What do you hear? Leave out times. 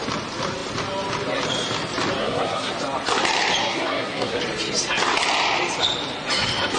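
Squash rally.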